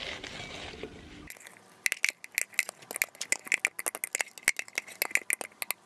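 Salad sliding out of a plastic container onto a plate with a soft rustle. Then a fork tosses the salad, its tines clicking and scraping against the plate in quick irregular strokes.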